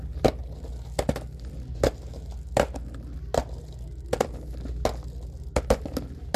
Sound effects > Objects / House appliances
Roller skates skating along with walking and rolling. In-line skates. Recorded at Goodwill at Richmond, VA.